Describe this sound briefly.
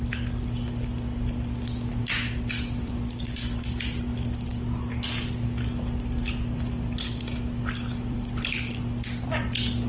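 Cooked blue swimming crab being picked apart and eaten: irregular sharp cracks and clicks of crab shell breaking, with chewing, over a faint steady hum.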